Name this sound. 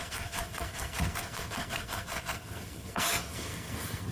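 knife chopping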